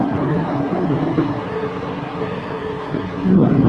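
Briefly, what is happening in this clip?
Thunder during a thunderstorm.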